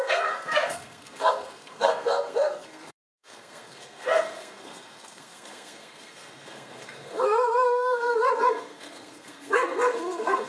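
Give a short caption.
Small dogs barking and yipping in short bursts.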